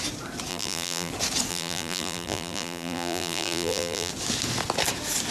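Light clicks and scrapes of a black silicone tablet case being flexed and pulled off an iPad mini by hand, with one sharper click about five seconds in.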